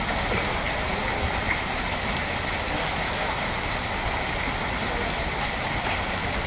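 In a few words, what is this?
ambient noise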